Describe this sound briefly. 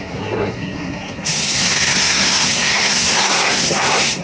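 Compressed-air paint spray gun spraying in long steady hisses.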